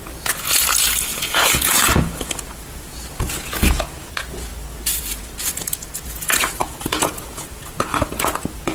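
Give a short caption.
Slime being squeezed and pressed by hand in a plastic tub, giving faint, scattered crackles and pops.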